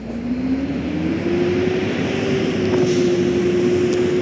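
Garbage truck running, its drone climbing in pitch over the first couple of seconds as it revs up, then holding steady at the higher pitch.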